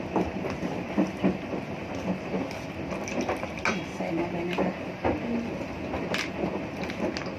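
Metal spoon stirring pancake batter in a stainless steel bowl, clinking and scraping against the bowl in irregular strokes, with one sharper clink about three and a half seconds in.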